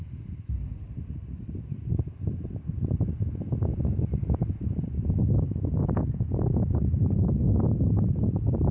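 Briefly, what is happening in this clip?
Wind buffeting the microphone.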